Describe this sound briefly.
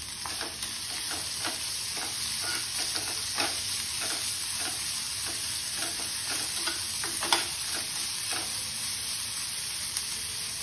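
Chopped onion and green capsicum sizzling steadily in hot oil in a kadai.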